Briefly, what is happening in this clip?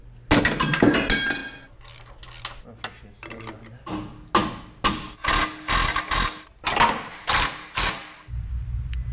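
Cordless impact wrench rattling in a series of short bursts, running suspension bolts during a shock swap.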